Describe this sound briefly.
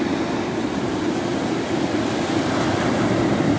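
Small sea waves breaking at the shoreline and washing up the sand: a steady rush of surf that swells and eases.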